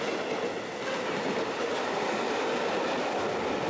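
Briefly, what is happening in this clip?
Electric freight train passing close by.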